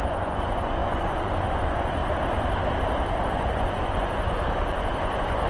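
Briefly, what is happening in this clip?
Jet airliner taking off, its engines at takeoff thrust making a loud, steady noise with a deep low rumble.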